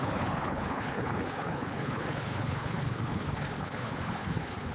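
Steady rush of wind on a handheld phone's microphone while riding a bicycle, mixed with street traffic noise.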